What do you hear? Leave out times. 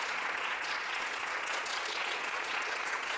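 Audience applause.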